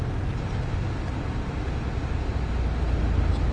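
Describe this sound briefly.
Steady low rumble of a bus's engine and tyres on the highway, heard from inside the cabin, swelling a little at times.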